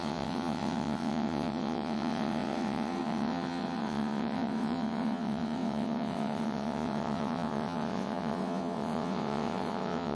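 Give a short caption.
Westland Sea King helicopter flying overhead with two men slung below on a rope.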